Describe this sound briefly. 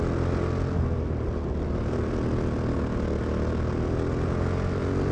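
Quarter midget's Briggs & Stratton Animal single-cylinder engine running hard at race speed, heard from on board. Its pitch climbs down the straights and dips each time the driver lifts for a turn, over and over around the dirt oval.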